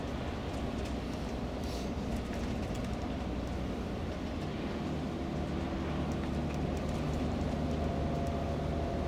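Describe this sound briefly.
Steady engine and road noise inside a moving tour coach at cruising speed.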